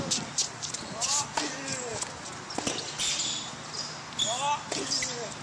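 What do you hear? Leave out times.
Tennis rally on an outdoor hard court: many sharp racket-on-ball hits and ball bounces at irregular intervals, with short squeaks of tennis shoes on the court surface.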